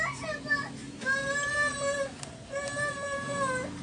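A young child's voice making two long, high, drawn-out notes of about a second each, after a second of shorter wavering sounds.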